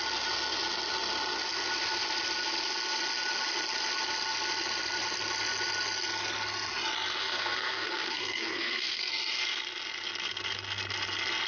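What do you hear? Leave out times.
Oil being sucked out of a compressor sump through a plastic tube by a vacuum pump: a steady suction hiss with high whistling tones over a low pump hum.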